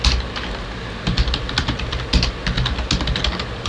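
Typing on a computer keyboard: one loud keystroke, a pause of about a second, then a quick irregular run of key clicks.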